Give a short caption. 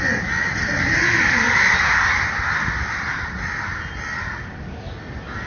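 Crows cawing.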